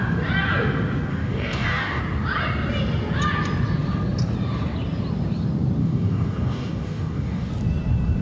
Wollankstraße, Berlin, Deutschland - Wollankstraße 57A-D, Berlin - backyard facade with balconies, airplanes
Wollankstraße 57A-D, Berlin - backyard facade with balconies, airplanes.
The day after I met Roberto, Toni and Tyson here, three yound teenagers from the neigbourhood. Two of them turned out to be astonishingly skilled beat box artists.
[I used the Hi-MD-recorder Sony MZ-NH900 with external microphone Beyerdynamic MCE 82]
Wollankstraße 57A-D, Berlin - Hinterhoffassade mit Balkons, Flugzeuge.
Einen Tag später traf ich am selben Ort Roberto, Toni und Tyson, drei Jungs aus der Nachbarschaft.
[Aufgenommen mit Hi-MD-recorder Sony MZ-NH900 und externem Mikrophon Beyerdynamic MCE 82]